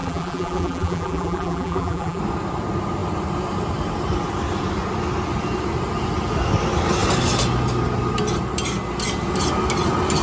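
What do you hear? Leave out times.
Eggs sizzling on a large flat griddle.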